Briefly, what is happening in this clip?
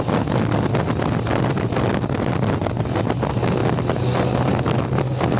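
Motorcycle engines running steadily at cruising speed, heard through heavy wind buffeting on the microphone.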